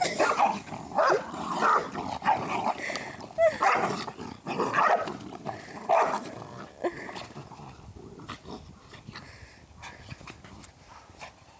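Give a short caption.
Two small dogs barking in play while tugging at and chasing a toy.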